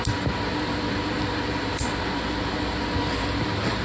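A few sharp plastic clicks and taps, spread out, as the parts of a PREH ME5A push switch are handled and the button is fitted back in, over a steady faint hum.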